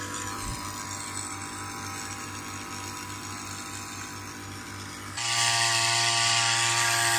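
The small engine of a backpack power sprayer running steadily while spraying a paddy crop. About five and a half seconds in it turns suddenly louder, with a strong airy hiss over the hum.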